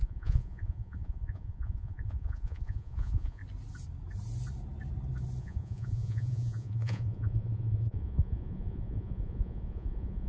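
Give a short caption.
Car driving.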